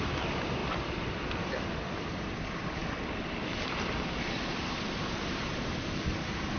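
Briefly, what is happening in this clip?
Wind buffeting the microphone, a steady low rumbling, with a few faint crinkles from a plastic ground tarp being spread out on grass.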